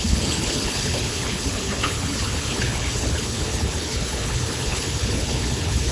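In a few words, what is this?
water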